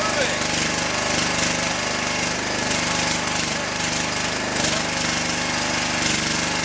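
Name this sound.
log splitter engine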